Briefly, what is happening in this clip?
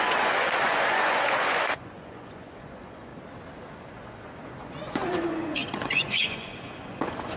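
Tennis rally: a long run of sharp racket hits and ball bounces on a hard court, with short player grunts. Crowd noise rises before and after the rally and is cut off suddenly each time.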